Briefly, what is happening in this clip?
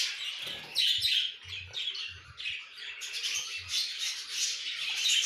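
Budgies chirping and chattering without pause, a dense mass of quick high chirps.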